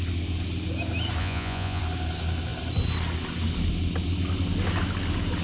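A boat motor running steadily at low speed, a low even hum, with faint high chirps and squeaks now and then.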